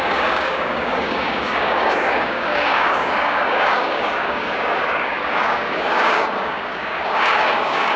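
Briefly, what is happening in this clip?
F-22 Raptor's twin Pratt & Whitney F119 afterburning turbofans at high power during a low aerobatic pass, a loud jet rumble.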